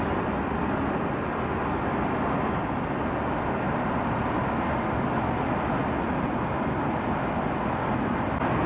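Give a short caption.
Steady noise of jet engines and rushing air heard inside the cabin of an Airbus A330-300 airliner, level and unchanging throughout.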